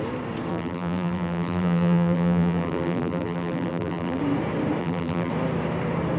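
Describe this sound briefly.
Two-stroke stand-up jet ski engine running, its pitch wavering up and down as the throttle is worked.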